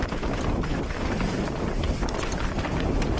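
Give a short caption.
Wind buffeting the camera microphone while a 27.5-inch Nomad mountain bike runs fast down a dry dirt and rock trail, its tyres rolling over dirt, leaves and stones and the bike rattling with many small knocks over the bumps.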